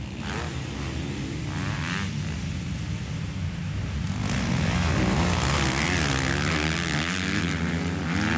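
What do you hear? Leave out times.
Motocross dirt bike engines revving hard as riders race past, the pitch climbing and dropping again and again with throttle and gear changes, fading between passes.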